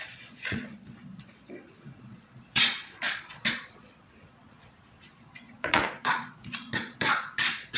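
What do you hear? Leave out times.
Kitchen utensils clicking and knocking against a bowl or pan in a string of irregular sharp taps.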